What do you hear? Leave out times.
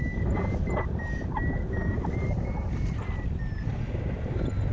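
Wind rushing over the camera microphone during a tandem paraglider flight, loud and steady, with a faint thin tone that slowly rises and falls in pitch.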